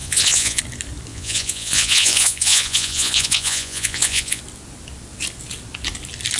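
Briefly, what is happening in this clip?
Clear slime packed with small plastic flower charms being squeezed, folded and stretched by hand: a run of sticky crackles and crunchy pops.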